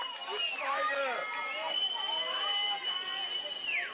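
A shrill whistle blown in two long blasts, each ending in a falling pitch, over a crowd of people shouting at once.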